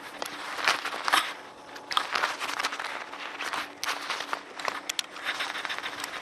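Handling noise as a .410 shot shell is loaded into a homemade single-shot pistol's threaded barrel: irregular rustling of hands and sleeve against the gun, with a few sharp clicks of metal parts.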